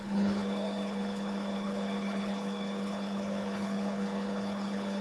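Electric stand mixer running at a steady speed with an even motor hum, its beater kneading spätzle dough as water is added, with a brief swell in the sound about half a second in.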